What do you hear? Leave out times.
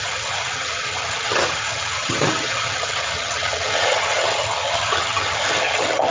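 Tap water running into a steel kitchen sink while utensils are washed.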